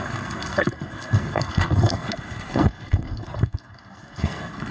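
Irregular underwater knocks and low thumps from handling of an underwater camera housing.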